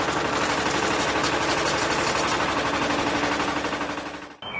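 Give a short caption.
Powered pole-peeling machine running as it strips the bark from a coppiced chestnut pole, a loud steady rapid chatter over a motor hum.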